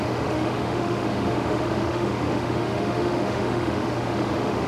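Broan ceiling exhaust fan running steadily: an even rush of air with a constant low hum.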